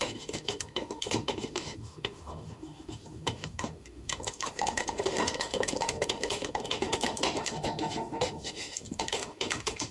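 A whisk beating egg mixture in a plastic bowl: rapid, irregular clicking and tapping of the whisk against the bowl, busier and louder in the second half.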